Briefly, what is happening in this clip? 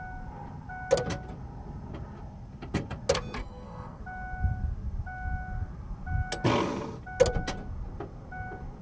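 Ford E-series van's warning chime beeping in repeated runs.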